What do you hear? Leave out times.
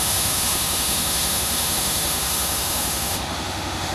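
Sawmill band saw running steadily while a rain tree plank is fed through the blade.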